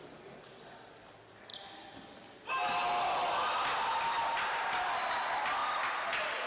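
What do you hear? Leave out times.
Table tennis rally.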